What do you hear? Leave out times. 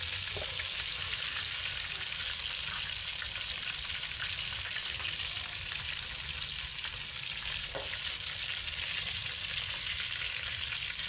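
Pieces of red snapper fish sizzling steadily as they fry in hot oil.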